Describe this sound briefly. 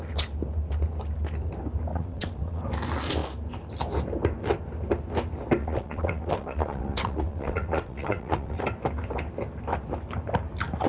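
Close-miked eating of spicy stir-fried ramen noodles.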